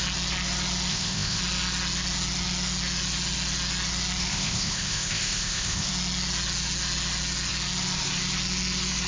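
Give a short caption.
Pressure washer lance jet blasting moss and grime off block paving: a steady hiss of high-pressure water on the bricks over the constant hum of an engine.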